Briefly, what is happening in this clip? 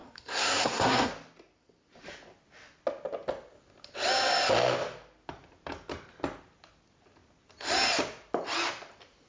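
Small 10 V cordless drill-driver driving screws into a plastic ventilation distribution box, the lid pulling down onto its silicone gaskets.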